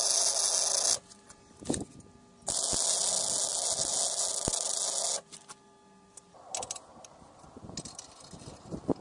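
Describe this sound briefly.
Electric arc welding on the steel arm of a floor crane.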